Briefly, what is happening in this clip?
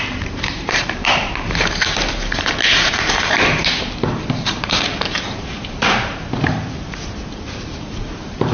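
Thin clear plastic packets being handled and pulled open: irregular crinkling and crackling, in clusters with short quieter gaps.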